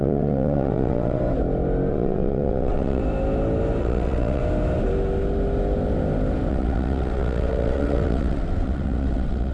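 Ford Shelby GT500's supercharged 5.2-litre V8 at wide-open throttle under boost, heard from inside the cabin. The engine note climbs steeply and drops sharply at two quick upshifts, about one and a half and five seconds in. Near the end the rising note stops as the throttle closes.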